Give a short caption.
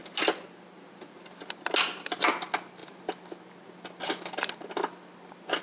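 Scattered clicks and knocks of blind mounting parts being handled and fitted at the top of a window frame.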